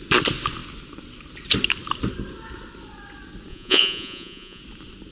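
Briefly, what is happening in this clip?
Kissing.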